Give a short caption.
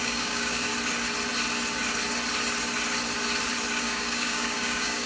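Home-movie film projector running: a steady motor whir with fixed tones and hiss that does not change.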